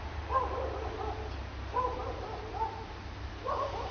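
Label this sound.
dog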